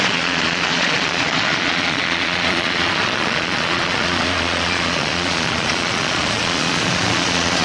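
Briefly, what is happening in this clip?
Cars driving past on a wet, slushy street: tyre hiss on the wet road swells and fades as each car goes by, over low engine sound.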